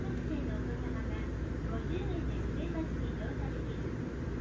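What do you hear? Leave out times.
Ride inside a Nishitetsu city bus: steady engine and road rumble with an on-and-off low drone, and indistinct passenger voices underneath.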